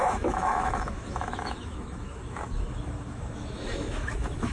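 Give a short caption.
A vinyl-upholstered boat seat lid being lifted open.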